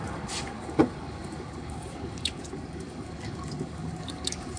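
Water dripping and splashing around the radiator as the Chevy Cruze cooling system is filled to bleed out trapped air. There is a sharp knock about a second in, then a few scattered drips.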